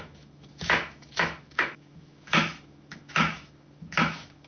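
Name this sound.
knife chopping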